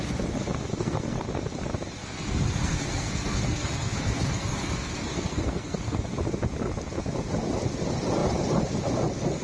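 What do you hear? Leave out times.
Water churning and rushing in a boat's wake, a steady loud rush mixed with wind noise on the microphone.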